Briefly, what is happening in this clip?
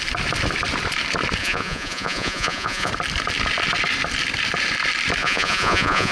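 Scott Aspect 35 mountain bike riding fast down a dirt singletrack: a dense crackle of the tyres over loose dirt and stones, with the bike rattling.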